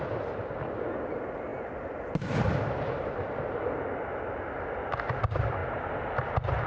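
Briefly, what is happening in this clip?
Aerial fireworks bursting overhead.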